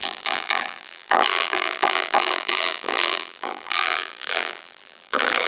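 Chef's knife chopping a garlic clove on a wooden chopping board: a run of quick chops, about three a second, starting about a second in, with lighter clicks before it and a single knock near the end.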